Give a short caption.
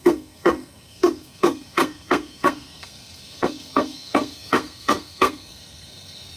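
Rapid knocking on a hollow bamboo bed frame, about fifteen sharp blows in two runs, each with a short hollow ring.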